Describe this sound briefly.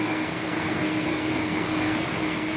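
Silage round baler and bale wrapper running under load: a steady mechanical hum and rattle.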